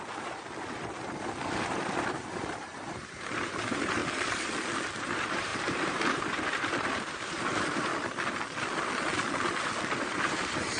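Wind buffeting the microphone of a moving motorcycle, with engine and road noise underneath. The sound drops out briefly near the end.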